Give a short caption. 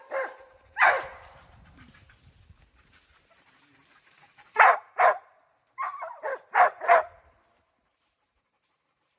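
A dog barking in short runs of two to four quick barks.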